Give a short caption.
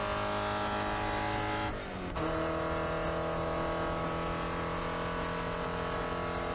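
Porsche 944 Spec race car's four-cylinder engine accelerating near 6,000 rpm in fourth gear, heard from inside the cabin.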